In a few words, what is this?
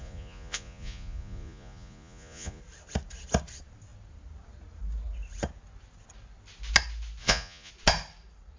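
tamping rod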